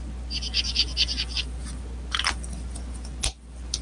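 Marker nib scratching on paper in a quick run of short colouring strokes, then a click, and a sharp louder click near the end.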